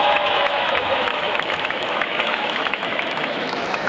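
Audience applauding and cheering, a dense run of many quick claps, with a few voices calling out near the start.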